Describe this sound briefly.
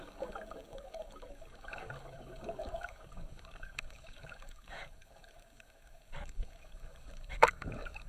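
Muffled water sloshing and bubbling heard with the microphone underwater inside a camera's waterproof housing, stirred by a swimmer moving nearby. Scattered clicks and knocks.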